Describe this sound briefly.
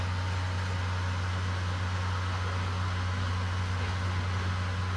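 Steady low drone of the Suhafu 14 passenger car's underfloor DMF15HZ-G diesel generator engine, heard from the car's end deck, which is not soundproofed and is quite noisy, as the train rolls along.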